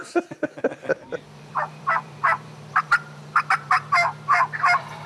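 Turkey calling: about a dozen short, loud turkey notes in an uneven run, starting about one and a half seconds in, made on a call held to the hunter's mouth. A steady low hum lies under it.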